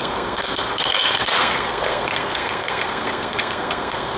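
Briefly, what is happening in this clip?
Small metal clinks and taps as steel through bolts and their sealing washers are handled and fitted into the aluminium case of a Denso 10S A/C compressor on a steel workbench. They come in three short clusters.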